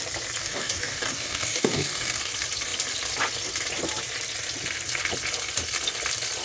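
Pieces of pike frying in oil in a hot frying pan: a steady sizzle, with a few faint knocks.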